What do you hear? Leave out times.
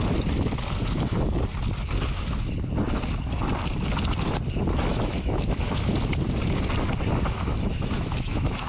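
Downhill mountain bike ridden fast down a rough dirt track: a steady rush of wind on the microphone over a constant rattle and clatter of the bike and knocks from the tyres hitting the ground.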